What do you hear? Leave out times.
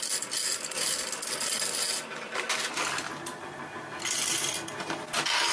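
Roasted coffee beans poured into a metal hand coffee grinder, clattering against the metal in several pours.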